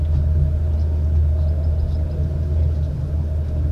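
Electric passenger train running along the line, heard from inside the carriage: a steady low rumble with a faint hum above it.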